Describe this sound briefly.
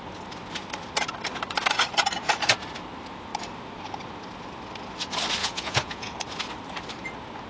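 Metal shop work: scattered clanks and scrapes.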